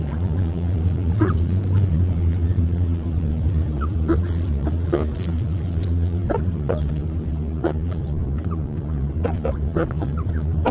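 Hens clucking in short, scattered calls while foraging, with the calls coming a little more often in the last few seconds.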